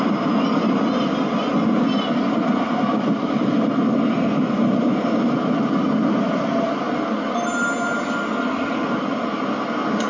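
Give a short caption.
Steady outdoor background noise, like traffic or wind on a camcorder microphone, with a few scattered clicks.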